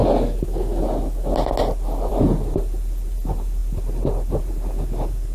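Close handling noise on the camera's microphone: soft rustling and scratching with scattered clicks, including a quick cluster of sharp clicks about one and a half seconds in, over a steady low hum.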